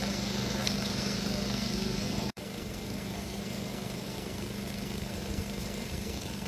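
A steady mechanical hum, like a small engine running. It drops out sharply for an instant about two and a half seconds in, then carries on slightly quieter.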